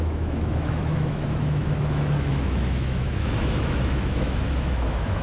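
Jet ski engine running with a steady low drone, under the rush of water around the hull and wind buffeting the microphone.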